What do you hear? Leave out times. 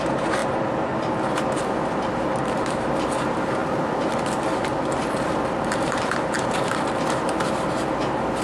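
Aluminium foil crinkling, with small clicks and crackles as a foil-wrapped model is handled and pressed.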